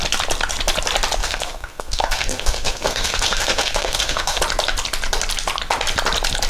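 Plastic So Slime shaker cup being shaken hard in both hands to mix slime powder with water. It makes a fast clatter of clicks and knocks, with a brief pause about one and a half seconds in.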